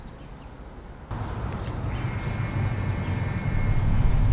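A vehicle passing, a steady low rumble that grows louder toward the end.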